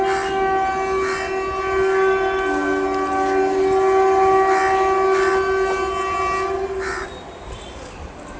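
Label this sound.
train horn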